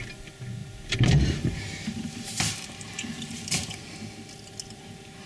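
Refrigerator door being opened: a few clicks and knocks, the loudest a thud about a second in, then lighter knocks around two and a half and three and a half seconds in.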